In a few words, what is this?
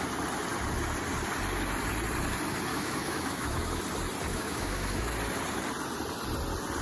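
river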